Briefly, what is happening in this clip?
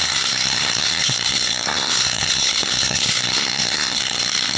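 MIG welding arc on a vertical-down (3F) fillet weld in steel, a steady crackle of rapid clicks from the arc and spatter.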